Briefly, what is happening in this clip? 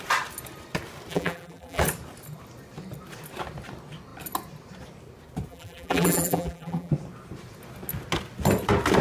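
Cardboard 12-pack soda box knocked about and shoved by a dog trying to get at a treat inside: irregular thunks and knocks, with bursts of scraping and rustling cardboard.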